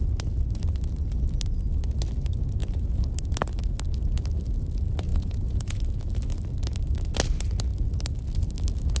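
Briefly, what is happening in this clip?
Wood fire in a fireplace crackling: frequent small, irregular pops and snaps over a low, steady rumble of the flames.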